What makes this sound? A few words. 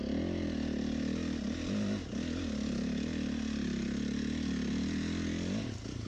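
dirt bike engine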